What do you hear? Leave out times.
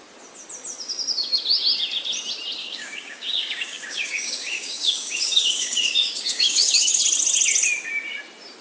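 Outdoor nature ambience: birds singing in short chirping, warbling phrases.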